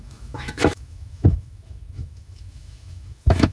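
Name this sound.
shovel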